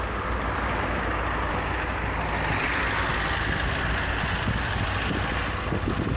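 A General Motors GT22CW diesel locomotive hauling a freight train at very low speed, its engine a steady low hum under a wash of running noise. A few short low thumps come near the end.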